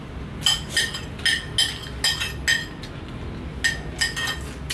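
Metal spoon clinking against a ceramic plate as food is scooped up: about ten short ringing clinks in two runs, with a pause of about a second between them.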